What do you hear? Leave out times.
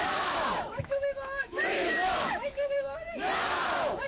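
Protest crowd chanting slogans together in loud shouts.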